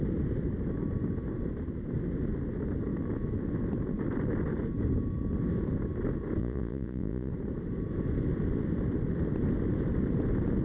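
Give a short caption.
Steady rumble of flight wind buffeting the microphone of a paraglider pilot's harness-mounted camera.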